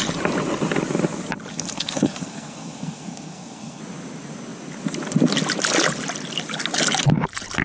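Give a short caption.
Shallow water sloshing and splashing in irregular bursts while a freshly landed bonefish is handled in the water.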